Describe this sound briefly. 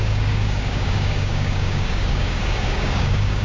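Cabin noise of a Piper PA-28 single-engine light aircraft landing: a steady engine drone and rush of air.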